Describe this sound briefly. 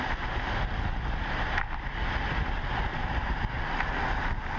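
Steady rush of wind on the microphone of a camera riding along on a bicycle, with the noise of car traffic on the road alongside.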